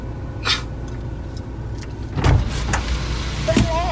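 A car door latch clicks open sharply about two and a half seconds in, followed by rustling and a second knock as a person climbs into the passenger seat holding a rolled yoga mat. A low steady hum from the car runs underneath.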